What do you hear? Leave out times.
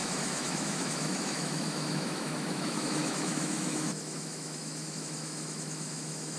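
Outdoor ambience: a steady low hum like a distant motor.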